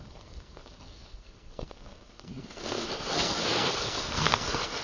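A few faint clicks, then from about halfway a louder rustling hiss with a few sharp knocks: clothing and handling noise of a person moving at a car's open driver's door.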